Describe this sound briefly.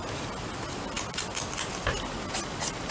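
Foam finger dauber rubbed in short strokes along the edge of a paper strip to ink it, a quiet run of scratchy scuffs.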